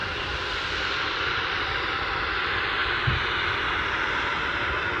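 Narrow-gauge steam locomotive letting off steam: a loud, steady hiss.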